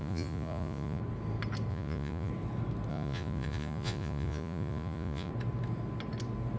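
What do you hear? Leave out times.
Small metal clicks and taps as a mandrel is fitted into the chuck of a magnetic drill press.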